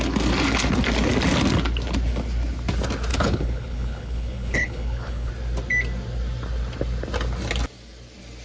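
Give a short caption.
Kitchen handling noises over a steady low hum.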